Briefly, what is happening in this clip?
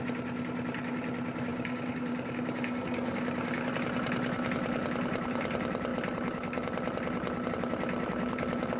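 Computerized embroidery machine stitching a design in a hoop: a fast, even run of needle strokes over a steady motor hum, unchanging throughout.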